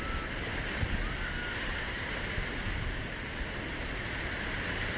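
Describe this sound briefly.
Ocean surf washing over a rocky shore, with steady wind buffeting the microphone.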